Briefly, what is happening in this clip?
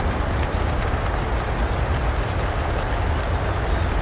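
Heavy rain falling steadily, a dubbed-in rain recording rather than live sound from the scene.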